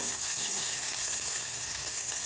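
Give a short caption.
Hot oil sizzling steadily in a kadai, with a tempering of mustard and cumin seeds, green chilli and garlic frying in it and fine crackles throughout.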